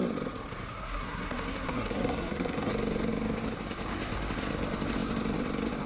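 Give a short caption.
KTM 300 two-stroke enduro dirt bike engine under way on a trail, revving up and down with the throttle.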